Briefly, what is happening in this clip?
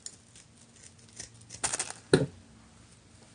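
Scissors faintly snipping off excess deco mesh: a few scattered short snips.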